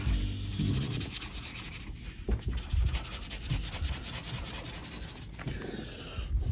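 Felt-tip marker scribbling on paper in rapid back-and-forth strokes as an area is coloured in, with a few soft knocks against the table.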